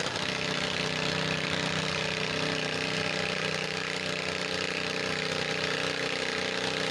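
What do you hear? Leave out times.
Garden tractor engine running hard under load as the tractor pulls a weight-transfer sled down a dirt track.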